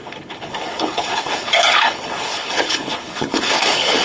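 Fabric rustling and swishing from a blaze-orange Sitka Ballistic hunting vest being handled and pulled on, in irregular bursts with the loudest one about two seconds in.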